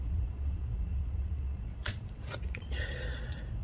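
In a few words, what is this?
pry tool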